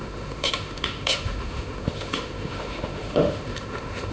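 Metal kitchen tongs clicking and knocking against a stainless steel stockpot as chicken legs are lifted in: a handful of short, light clicks spread through a few seconds, the loudest a little over three seconds in.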